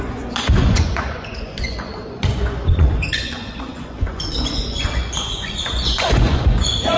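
Table tennis rally echoing in a sports hall: the ball clicking irregularly off the bats and table, with shoes squeaking on the hall floor as the players move. A shout comes near the end as applause starts.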